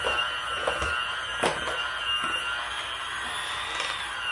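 Black+Decker electric hand mixer running steadily, its beaters whirring through boiled potatoes in a steel pot. The motor's pitch wavers a little as the load changes, and there is a single sharp knock about one and a half seconds in.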